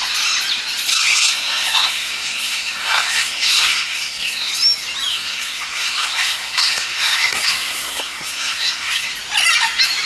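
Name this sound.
parrot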